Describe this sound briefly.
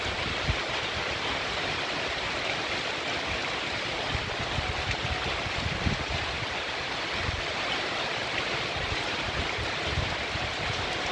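Heavy rain pouring onto a street and trees: a steady, even hiss.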